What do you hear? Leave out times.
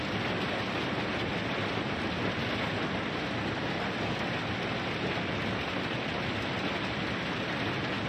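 River pebbles pouring down through a barge's unloading opening in a steady, dense rattle, like heavy rain.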